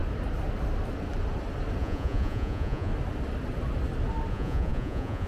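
Steady city street noise dominated by a low rumble, with no single event standing out.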